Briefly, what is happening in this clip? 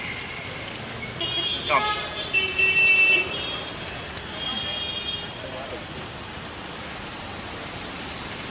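Steady city street traffic noise from passing cars.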